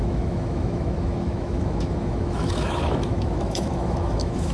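Steady low outdoor rumble with a constant hum underneath. About two and a half seconds in, a short scrape and a few light clicks as a person sits down on a plastic patio chair on concrete.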